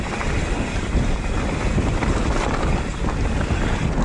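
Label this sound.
wind noise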